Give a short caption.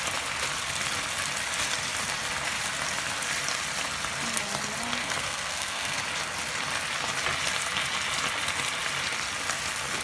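Marinated beef slices and minced garlic sizzling steadily in oil in a nonstick frying pan, a constant hiss with fine crackles throughout.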